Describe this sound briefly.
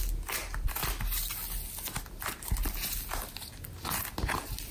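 Soft modelling clay being pressed and peeled out of a butterfly-shaped plastic tray: scattered, irregular small clicks and crackles of the clay and the thin plastic under the fingers.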